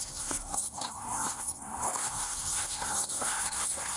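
Rustling and wind-like handling noise on a police body camera's microphone as the wearer moves, with faint scattered knocks.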